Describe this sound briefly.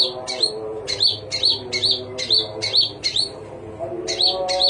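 Crimson sunbird (sepah raja) calling.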